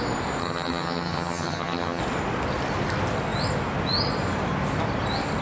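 Small birds chirping repeatedly in short rising notes over a steady outdoor rush of background noise.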